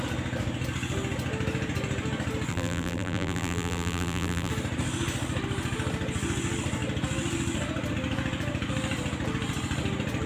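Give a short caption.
Huina 1593 RC excavator working: a steady engine-like running sound, with whines from its motors that glide up and down as the boom and bucket move.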